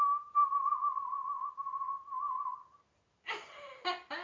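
A person whistling one high, held note that wavers slightly and breaks a few times, for about three seconds. After a brief pause a voice starts speaking.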